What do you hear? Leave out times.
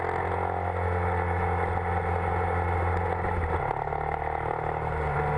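Motorcycle engine running steadily under way. Its note drops and rises in steps several times as the rider works the throttle and gears along a winding road.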